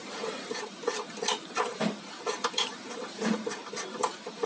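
A few faint, scattered clicks and light rubbing as the plastic rotary switch knob and housing of an electric hotplate are handled.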